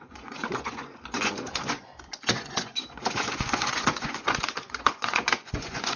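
Hard plastic toy parts clicking and clattering as they are handled, knocked together and set down, in a dense, irregular run of small knocks.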